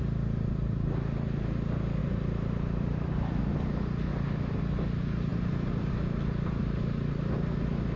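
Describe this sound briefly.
Bajaj Dominar 400's 373 cc single-cylinder engine and exhaust running steadily while the bike cruises at low speed, around 34 km/h.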